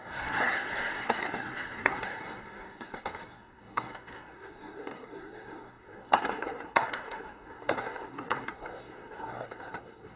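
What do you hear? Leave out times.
Frontenis rally.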